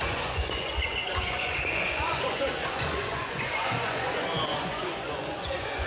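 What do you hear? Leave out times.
Badminton play: rackets striking the shuttlecock and shoes working on the court floor, a string of sharp clicks and knocks.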